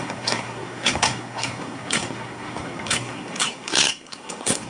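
Close-miked mukbang eating of crispy lechon pata (deep-fried pork knuckle): irregular bites, crunches and wet mouth clicks as two people chew. The crunches are loudest in the second half.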